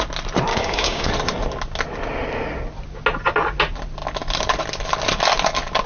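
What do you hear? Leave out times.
Foil booster-pack wrapper being torn open and crinkled in the hands.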